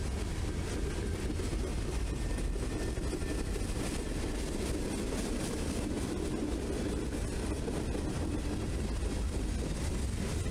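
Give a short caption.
Freight train cars rolling past: a steady rumble and clatter of steel wheels on the rails.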